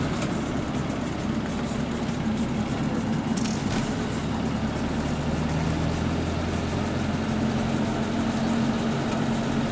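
Car engine running steadily with a low hum.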